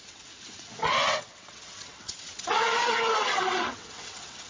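African elephant trumpeting twice: a short call about a second in, then a longer one of about a second whose pitch sags down at the end.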